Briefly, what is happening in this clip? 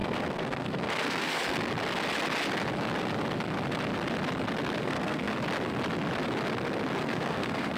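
Motorcycle ridden at highway speed, filmed from the bike: a steady heavy rush of wind on the microphone over the drone of the Bajaj Pulsar RS 200's single-cylinder engine.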